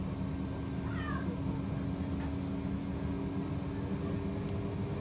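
Interior running sound of a 2012 Scania K230UB single-deck bus on the move, its engine and drivetrain giving a steady hum. About a second in, a short high squeak falls in pitch.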